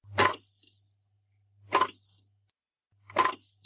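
Small bell on a motor-driven nativity bell-ringer figure, rung three times at a steady pace about a second and a half apart. Each ring starts with a short clack from the wooden lever-and-gear mechanism that pulls it, then rings on briefly.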